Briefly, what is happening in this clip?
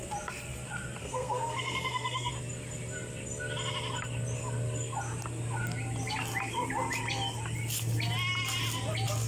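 Animal calls.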